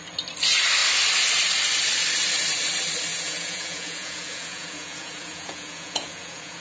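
Mustard seeds crackling in hot oil and ghee. About half a second in, cooked moong dal is poured into the hot tempering and sets off a sudden loud sizzle that slowly dies down.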